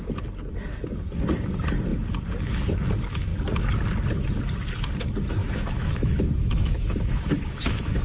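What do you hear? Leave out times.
Wind buffeting the microphone on a kayak on choppy open water, a steady low rumble with water lapping at the hull.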